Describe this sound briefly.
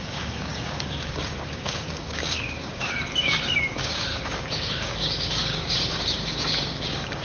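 Small birds chirping.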